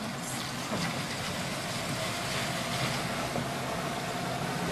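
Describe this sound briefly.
Steady engine and tyre noise inside a car driving slowly on wet pavement, with a few faint clicks.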